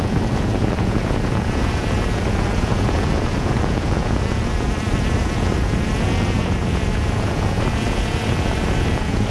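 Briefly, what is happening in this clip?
DJI Phantom quadcopter's motors and propellers buzzing loudly at close range, heard from a camera mounted on the drone. The pitch wavers up and down throughout as the motors speed up and slow down to steer through the gates.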